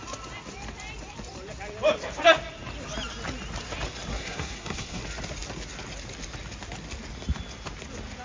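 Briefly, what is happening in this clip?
Footfalls of a group of people running across grass and a dirt track, over a steady low rumble.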